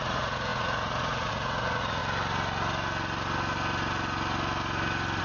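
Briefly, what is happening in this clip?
The engine of a BCS 853 walk-behind tractor running steadily as the tractor pulls a disk-hiller bedshaper through tilled soil.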